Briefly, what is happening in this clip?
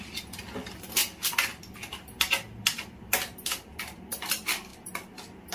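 Steel spoon clinking and scraping against a metal kadai while stirring a watery crab curry.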